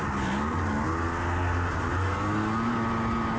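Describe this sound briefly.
The 1985 Honda FL350 Odyssey buggy's engine, heard from the driver's seat, revving up and down several times as it is driven hard.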